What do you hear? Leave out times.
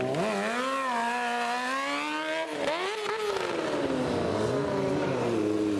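Stunt motorcycle engine revved up and dropped back over and over, its pitch rising and falling in long swings.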